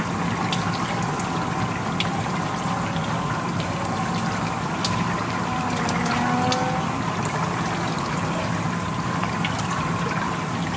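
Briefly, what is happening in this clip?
Wooden water wheel turning in a shallow stream, water spilling and trickling off its paddles over the steady flow of the stream, with scattered small drips and splashes.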